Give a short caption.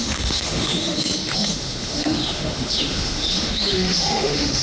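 Small birds chirping over and over in short, quick chirps.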